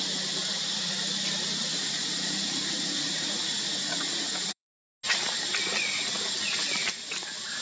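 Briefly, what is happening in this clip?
Steady high-pitched drone of forest insects, unchanging throughout.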